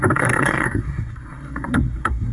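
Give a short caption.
Wind buffeting the microphone and water rushing along the hull of a sailing yacht under way.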